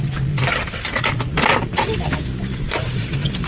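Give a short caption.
Irregular hard clicks and knocks of snail shells being handled and shifted on a charcoal grill, over a steady high hiss.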